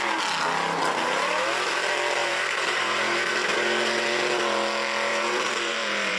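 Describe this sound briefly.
A mud-bog truck's engine revving hard, its pitch climbing and dropping again and again.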